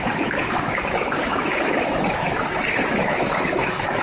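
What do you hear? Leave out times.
Mountain stream water pouring between boulders into a pool: a steady splashing rush.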